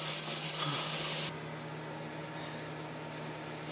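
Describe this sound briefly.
Bathroom sink tap turned on.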